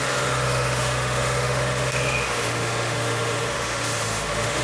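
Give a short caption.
An engine running steadily, its note shifting a few times.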